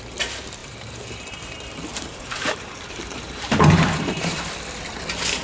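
Building-site ambience: scattered scrapes and knocks, the loudest a single thump about three and a half seconds in.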